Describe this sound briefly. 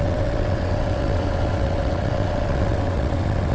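Cessna 182's piston engine and propeller droning steadily, heard inside the cabin: an even low drone with a constant higher hum over it.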